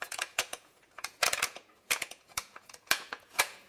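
A rapid, irregular series of sharp mechanical clicks and clacks, about a dozen and a half in all, some with a short ringing tail; the loudest come about one and a half and three seconds in.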